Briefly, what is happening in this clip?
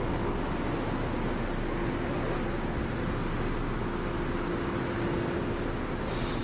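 Byeollae Line (Seoul Subway Line 8) train running, a steady rumble with a low hum.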